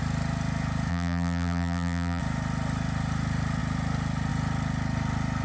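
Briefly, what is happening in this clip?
Garden tractor's small engine running steadily while the tractor is stuck in deep mud.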